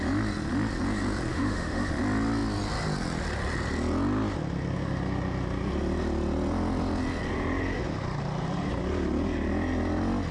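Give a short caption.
Suzuki dirt bike engine being ridden hard, revving up and dropping back again and again as the rider works the throttle and gears.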